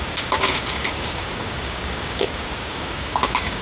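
Plastic measuring spoon clicking and tapping against plastic cups and containers while tablespoons are measured out. There is a quick cluster of clicks about half a second in, a single click around the middle, and another short cluster near the end.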